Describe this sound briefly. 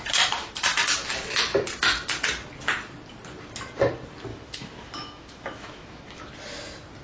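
Cooked king crab shell cracking and snapping as it is cut with kitchen scissors and broken apart by hand.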